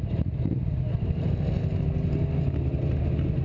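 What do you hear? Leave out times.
Motorcycle engines running at low speed in a slow procession of bikes, heard from on board one of them: a steady, deep engine sound with no pauses.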